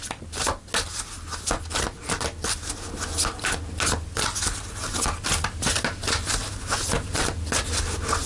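Oracle card deck being shuffled by hand: a continuous run of irregular soft clicks and flicks as the cards slide against each other, over a low steady hum.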